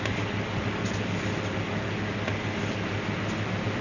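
Steady low hum with an even hiss, as of a small fan or motor, with a faint click and a couple of brief high hisses.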